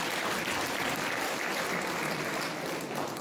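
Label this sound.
applause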